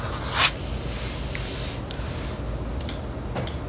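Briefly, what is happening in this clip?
Handling noise from the phone.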